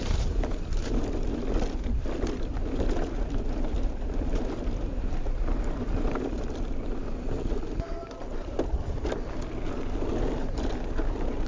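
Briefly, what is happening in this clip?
Electric mountain bike rolling down a rough trail on knobby tyres, with a Vittoria Mazza tyre up front: continuous crunching rolling noise over dirt and stones, many sharp clicks and knocks as the bike rattles over bumps, and a steady low rumble underneath.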